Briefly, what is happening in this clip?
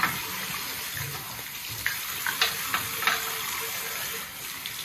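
Tap water running into a ceramic bathroom basin.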